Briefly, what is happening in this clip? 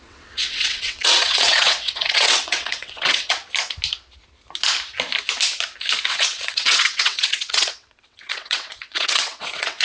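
Plastic packaging of a pack of sliced cheese crinkling and rustling as it is torn open and handled. The crackling comes in several long stretches.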